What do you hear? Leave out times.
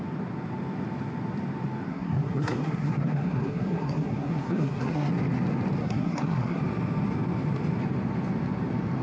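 Airliner cabin noise over the wing on final approach: steady engine and airflow noise with a thin steady whine.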